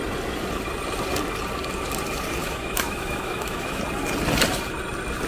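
A 6x6 RC crawler's electric motor and drivetrain whirring steadily as it crawls up a dirt bank, with two short sharp clicks, one about three seconds in and a louder one about four and a half seconds in.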